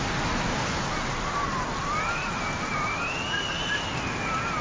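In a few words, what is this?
rain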